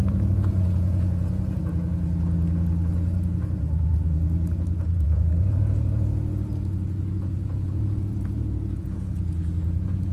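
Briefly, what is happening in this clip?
Off-road vehicle engine running at low revs, its pitch rising and falling with the throttle.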